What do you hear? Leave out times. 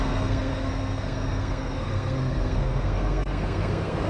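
Caterpillar 140 motor grader running steadily under load while blading gravel. First it is heard from inside the cab.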